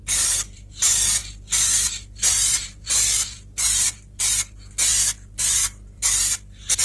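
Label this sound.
spray can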